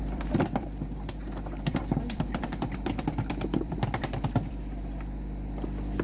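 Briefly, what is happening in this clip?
Boat engine humming steadily.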